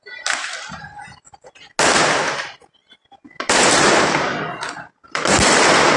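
Fireworks bursting in the sky: one faint bang, then three loud bangs about a second and a half apart, each fading away slowly over about a second.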